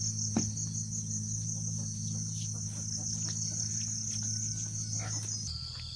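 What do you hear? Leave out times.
Insects trilling in a steady, high-pitched chorus.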